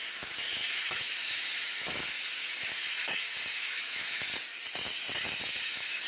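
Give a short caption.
Oxy-fuel cutting torch hissing steadily as it cuts through the steel links of a Komatsu PC60 excavator track chain.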